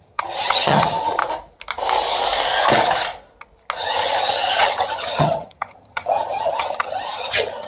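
A small battery-powered toy mouse's motor whirring in short spurts, about five times, cutting out after a second or two each time. It starts and stops as if faulty: it isn't running properly and keeps stopping.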